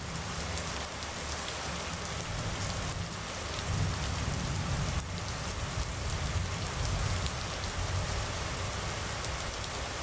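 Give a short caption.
Steady rain falling on wet pavement, with low rumbles swelling and fading several times.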